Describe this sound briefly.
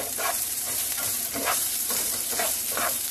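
Diced red onions sizzling in a little cooking oil in a nonstick frying pan, with a utensil scraping and tapping against the pan in repeated strokes as they are stirred.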